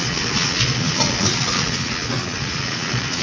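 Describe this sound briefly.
Plastic bags of drinking straws crinkling and rustling as they are handled. Underneath is the steady hiss and low hum of an automatic straw counting and packaging machine running.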